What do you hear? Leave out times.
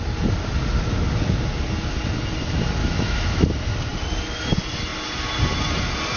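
Boeing 777-200ER airliner's twin jet engines running at taxi power as it taxis away.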